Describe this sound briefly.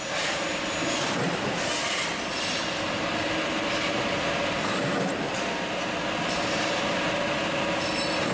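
Bench drill press running and drilling holes in small aluminium knob blanks, a steady machine noise with motor hum, with short knocks of metal parts being handled and set in the jig.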